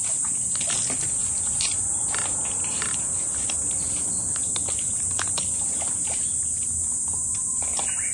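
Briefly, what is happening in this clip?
A steady, high insect chorus, with a cat crunching dry kibble close by.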